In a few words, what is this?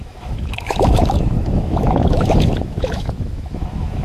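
fish splashing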